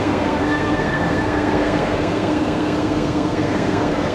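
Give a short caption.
Indoor shopping-mall ambience.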